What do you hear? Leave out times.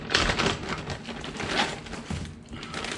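Kitchen handling noises: irregular clicks, light knocks and rustling as things are moved and handled on a counter.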